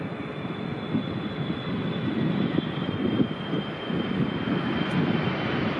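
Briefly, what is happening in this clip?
Jet airliner's engines on landing: a steady rumble under a high whine that slowly falls in pitch as the plane passes.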